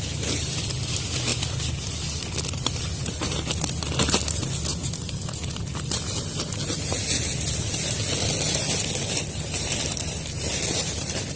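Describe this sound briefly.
Clear plastic bag crinkling and rustling in the hands as it is wrapped around a dry-grass nest, with irregular crackles throughout.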